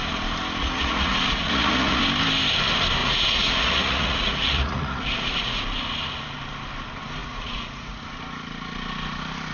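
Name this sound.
dirt bike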